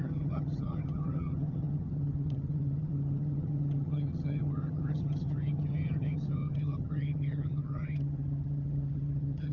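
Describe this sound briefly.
Engine and road noise of a moving vehicle heard from inside its cab on a wet road.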